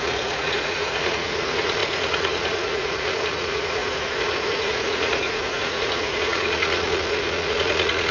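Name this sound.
excavator engine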